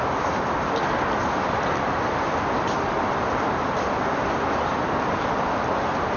Near Leninsky Prospekt metro station. You can hear cars driving on wet asphalt, people walking, it's snowing. Warm winter. Day.
4 February 2020, 15:41